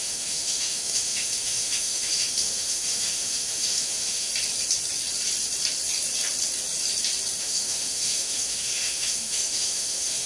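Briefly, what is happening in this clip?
Shower running: a steady hiss of water spraying and splashing onto a tiled shower floor.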